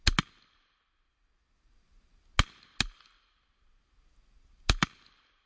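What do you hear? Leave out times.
Revolver fired in quick pairs of shots.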